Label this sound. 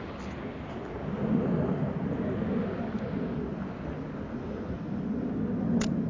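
traffic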